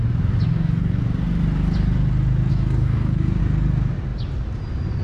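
A motorcycle engine running close by, a steady low hum that swells just after the start and eases off about four seconds in.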